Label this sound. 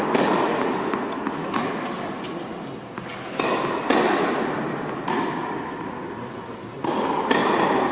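tennis ball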